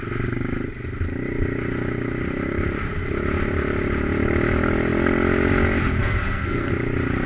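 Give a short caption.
Stomp pit bike's small single-cylinder four-stroke engine running under throttle as it is ridden over rough dirt and grass, the revs dropping away and picking up again several times.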